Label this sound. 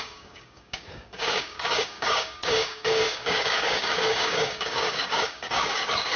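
rasp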